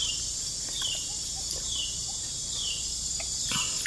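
A steady high-pitched insect chorus, like crickets, with a short falling chirp repeating about once a second.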